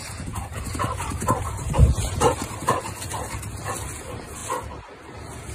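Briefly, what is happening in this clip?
Black Labrador retriever panting quietly.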